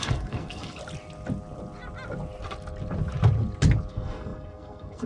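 A red grouper splashing at the surface beside a boat as it is lifted aboard, with a sharp loud thump about three seconds in. A faint steady hum runs underneath.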